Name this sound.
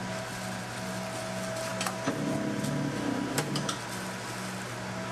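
kitchen machinery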